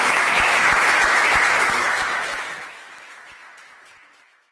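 Audience applauding, a dense clapping that holds steady for about two seconds and then fades away to silence.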